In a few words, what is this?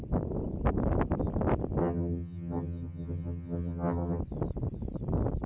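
wind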